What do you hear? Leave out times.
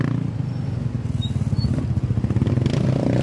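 Street traffic at close range.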